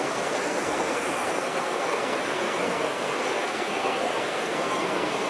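Gauge 1 model train running on the track, its wheels rolling on the rails in a steady noise over the background of a busy exhibition hall.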